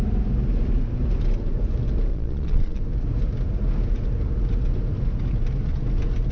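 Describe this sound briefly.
A vehicle driving slowly over a bumpy dirt road, heard from inside the cab: a steady low engine and tyre rumble with a few light knocks from the bumps.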